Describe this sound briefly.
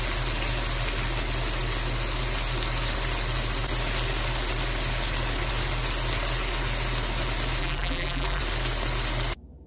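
Pork strips and onions frying in a skillet: a steady sizzling hiss.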